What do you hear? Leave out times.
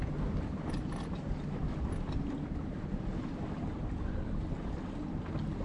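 Steady low wind rumble on the microphone of a mast-mounted camera aboard a sailboat.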